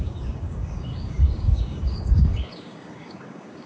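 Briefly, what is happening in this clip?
Small songbirds chirping and singing in short high phrases. Underneath is a low rumble that comes and goes in long stretches.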